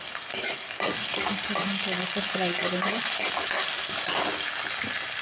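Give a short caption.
Chopped onions sizzling in hot oil with cumin seeds and green chilli in a metal kadhai, being stirred so the steel ladle scrapes and clicks against the pan.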